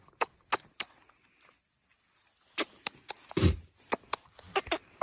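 A run of short, sharp clicks, about three a second, made by a person calling a puppy over, broken by a pause of about a second and a half. A low thump about three and a half seconds in.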